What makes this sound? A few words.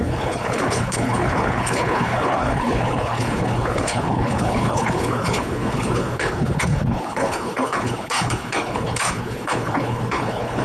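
tyre work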